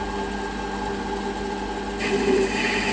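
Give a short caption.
Warco metal lathe running under power while a turning tool takes a cut down the diameter of a metal handwheel: a steady cutting hiss over the hum of the lathe's motor and gearing.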